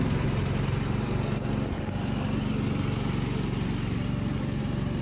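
Small engine of an open off-road vehicle with wide low-pressure tyres running steadily under way on a dirt track.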